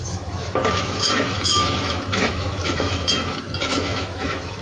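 Boondi being stirred into sugar syrup in a steel pot with a spatula: irregular wet scrapes and light knocks of the spatula against the pot.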